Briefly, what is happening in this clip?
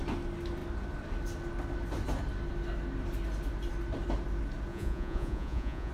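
Inside a JR Kyushu Seaside Liner diesel railcar running at speed. A steady low rumble carries a hum that keeps dropping out and returning, and irregular sharp clicks and knocks come from the running gear.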